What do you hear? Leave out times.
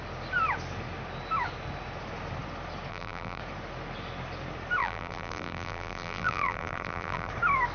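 Newborn puppies whimpering.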